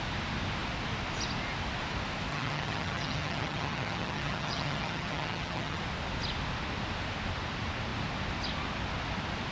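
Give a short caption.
Steady rush of water from the Rhine Falls waterfall.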